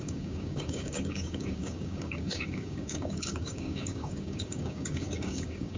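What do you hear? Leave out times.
A man chewing a mouthful of cheeseburger and French fries: faint, with scattered short soft clicks.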